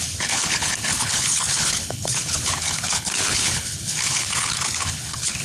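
Dry leaves and paper crinkling and crackling as a hand shifts them about, a stream of irregular sharp clicks, the loudest about three seconds in.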